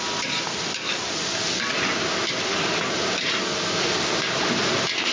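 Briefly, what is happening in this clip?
Pad thai noodles sizzling as they are stir-fried, with a metal spatula scraping and clanking against the pan many times at an uneven pace.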